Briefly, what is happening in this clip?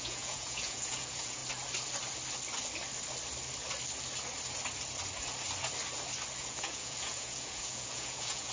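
Heavy rain falling steadily, with water pouring off a roof edge and splashing onto a tarp-covered heap.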